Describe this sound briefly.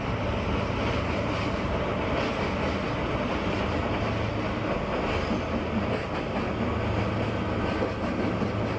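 A train passing: a JR Hokkaido DE15 diesel locomotive's engine drones steadily while the wheels of the cars it hauls click over rail joints.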